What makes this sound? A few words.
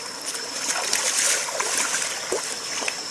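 stream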